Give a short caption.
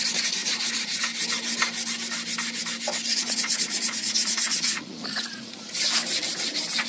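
Sandpaper rubbed by hand in quick back-and-forth strokes over the painted steel of an old almirah door, scuffing the old paint before repainting.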